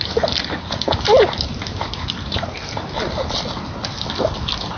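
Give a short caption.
Puppies eating rice from a clay pot shard: faint scattered chewing and licking clicks, with a few short puppy whimpers.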